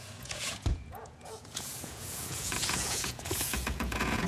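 A hardcover picture book shut with a single soft thump about half a second in, followed by the rustle of a duvet being pulled up and tucked around a child.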